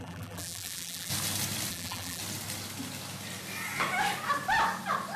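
Chopped tomatoes, green chili and ginger hitting hot oil in a frying pan: a sudden loud sizzle about half a second in that then settles into steadier frying. Brief voices come in near the end.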